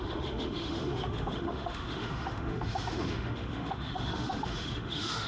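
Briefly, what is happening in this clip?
A flock of young chickens peeping continuously in rapid, short, high chirps, with scattered lower clucks mixed in.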